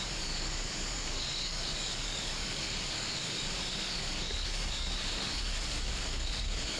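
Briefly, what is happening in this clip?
Crickets chirping over and over in short high chirps.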